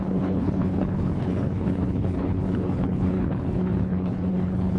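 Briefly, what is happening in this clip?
Motor and propeller of a radio-controlled Sopwith Camel model biplane running steadily in flight, heard from on board with wind rushing over the microphone.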